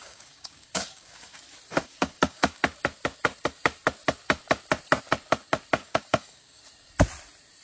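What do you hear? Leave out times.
Rapid chopping, a blade striking wood, as in chopping food on a board.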